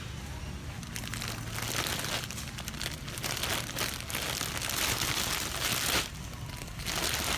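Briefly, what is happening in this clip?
Large clear plastic bag of individually wrapped candies (Kirkland Signature Funhouse Treats, 92 oz) crinkling as it is handled, in repeated bursts of rustling.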